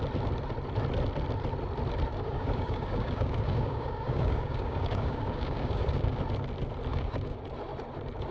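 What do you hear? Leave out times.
RC car driving hard over grass and dirt, its motor and drivetrain running under a loud, dense rush of tyre and body noise.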